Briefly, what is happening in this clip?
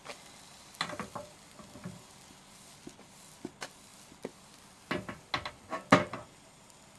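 Irregular knocks and taps of a Teflon-coated frying pan being handled and jolted over a gas burner while an omelette is rolled and flipped, a few knocks much louder than the rest.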